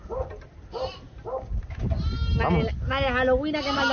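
Lambs bleating: a few faint short calls, then two louder, long wavering bleats in the second half.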